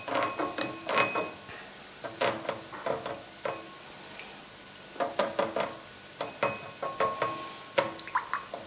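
Metal spoon stirring miso broth in a small pan, faintly clinking and scraping against the pan in irregular light taps, a few of them ringing briefly.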